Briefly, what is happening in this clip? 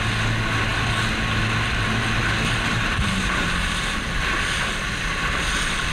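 Water rushing and splashing along the hull of a small boat under way on choppy water, with wind on the microphone.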